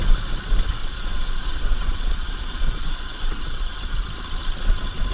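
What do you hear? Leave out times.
Bajaj Pulsar RS200's single-cylinder engine running as the motorcycle is ridden over a rough stony dirt track, under a steady fluttering rumble of wind on the microphone.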